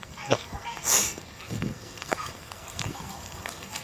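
Dog on a leash making short vocal sounds, with a loud hissing noise about a second in.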